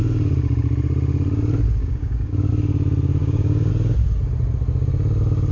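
Motorcycle engine running as the bike rides off, its pitch rising, with the note dropping away briefly about two seconds in and again just after four seconds.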